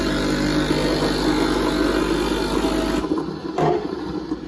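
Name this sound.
espresso machine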